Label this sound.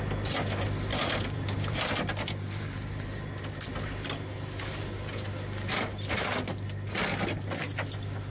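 truck engine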